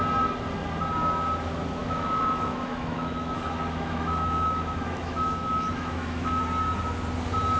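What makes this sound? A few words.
reversing alarm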